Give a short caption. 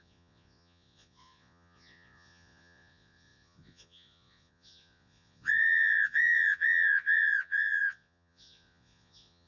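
Black-throated laughingthrush calling.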